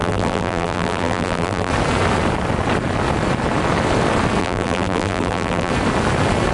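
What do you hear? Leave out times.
Steady whirring rush of a camera drone's propellers and motors picked up by the onboard camera's microphone, mixed with wind noise on the mic. It is loud and unbroken.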